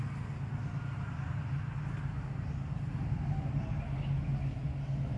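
Steady low mechanical hum, even throughout, with no beeps or clicks over it.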